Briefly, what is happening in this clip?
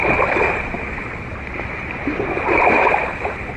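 Small waves lapping gently in the shallows.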